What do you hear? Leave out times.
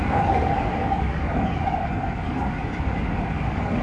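Keikyu 1000 series electric train running along the line, heard from the driver's cab: a steady rumble of wheels on rail with a wavering whine over it.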